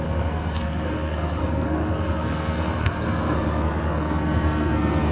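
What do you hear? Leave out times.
Distant engine and propeller of an ultralight amphibious trike with a 110 hp BMW engine, running steadily and slowly growing louder.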